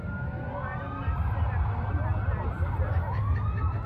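A siren wailing, its pitch sweeping up and down in slow overlapping glides, over a steady low rumble.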